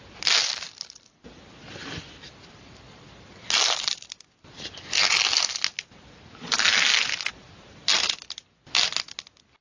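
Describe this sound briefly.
Hands squeezing and tearing soft white marshmallow-shaped slime cubes.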